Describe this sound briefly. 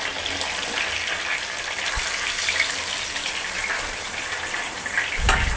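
Masala-coated fish shallow-frying in oil in a nonstick pan over a low flame: a quiet, steady sizzle with fine crackles and pops. A few dull thumps break in.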